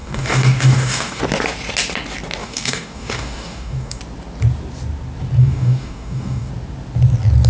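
Paper planner stickers being handled: crackling and crinkling of the sticker sheet and its backing in the first half, then fingers rubbing and pressing a glitter half-box sticker flat onto the planner page, with soft dull bumps of the hands on the page.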